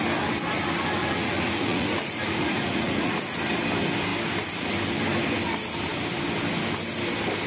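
Kansai multi-needle industrial sewing machine running steadily as a knit waistband is fed through it, with the constant din of other industrial sewing machines on the factory floor.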